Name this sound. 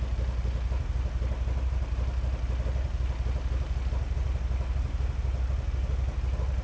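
car engine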